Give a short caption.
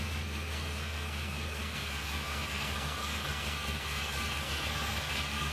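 Chevrolet V8 in a 1971 Chevelle running on a newly fitted Edelbrock carburetor and Performer intake, idling steadily while its idle mixture is tuned for best vacuum.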